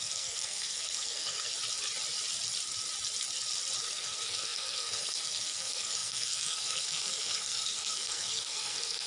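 Prawns sizzling in butter in a pan: a steady, even hiss that starts abruptly just after the start.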